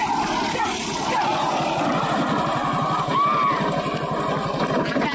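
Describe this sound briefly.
Men shouting and calling out at a bullock-cart race, over a steady engine drone and rushing wind noise from a vehicle following close behind the cart.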